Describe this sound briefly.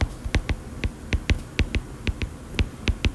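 Stylus tip tapping on a tablet's glass screen while capital letters are handwritten.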